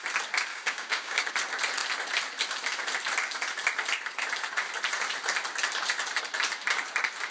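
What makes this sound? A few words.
audience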